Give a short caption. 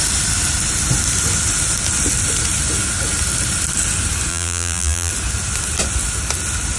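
Whole squid sizzling on a hot metal grill grate: a steady hiss broken by a few sharp pops and crackles.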